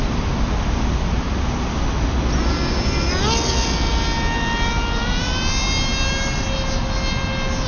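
Small electric RC flying wing's motor and propeller spinning up at launch: a high whine that rises sharply about two and a half seconds in, then holds with slow shifts in pitch as the throttle changes, and drops away near the end. Low wind rumble on the microphone throughout.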